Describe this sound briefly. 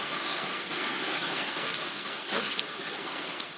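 Ambience of a large hall full of waiting people: an even background hiss with indistinct murmur, a faint steady whine, and a few scattered clicks.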